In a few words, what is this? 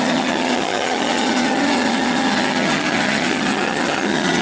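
UTV engine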